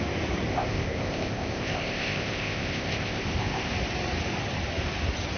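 Steady rush of surf and wind on the beach, with faint voices in the background.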